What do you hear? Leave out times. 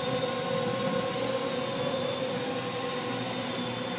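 Custom-built quadcopter's four electric motors and propellers humming in flight, a steady multi-tone buzz whose pitch wavers slightly as the throttle works to climb and hold position.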